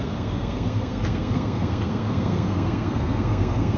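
Airport terminal background noise: a steady low hum with a few faint clicks.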